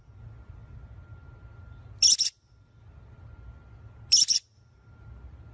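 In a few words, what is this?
parrot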